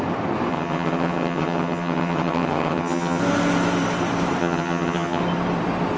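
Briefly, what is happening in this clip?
NJ Transit Multilevel commuter train standing at the platform: a steady low hum from the train.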